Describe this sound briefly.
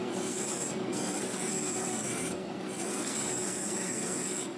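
Milwaukee M18 cordless drill boring a hole through a cast aluminum pump bracket. It runs in spells with a high whine as the bit cuts.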